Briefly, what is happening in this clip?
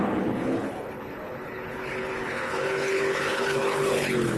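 Several Stadium Super Trucks' V8 racing engines running hard together, their pitch rising and falling as they rev through gear changes and corners.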